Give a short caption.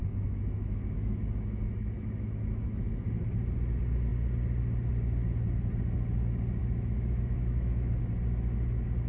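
Steady engine and tyre rumble heard from inside a moving car's cabin at freeway speed.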